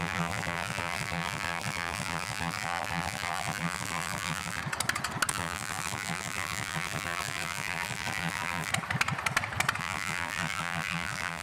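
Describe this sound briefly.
Motorcycle V-twin engine idling with a steady, rapid exhaust pulse.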